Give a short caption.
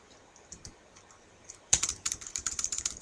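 Typing on a computer keyboard.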